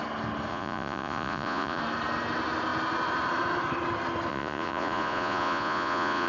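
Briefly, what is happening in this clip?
Sur-Ron X electric dirt bike's motor and drivetrain whining.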